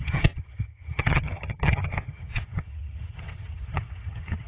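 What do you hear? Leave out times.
Bicycle rolling over a rough street, its frame and wire basket rattling with irregular clicks and knocks.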